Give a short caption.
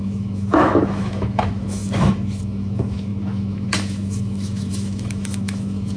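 Workbench handling noise: a few clattering knocks as small metal parts and tools are set down and a plastic-bodied chainsaw is moved on a wooden bench.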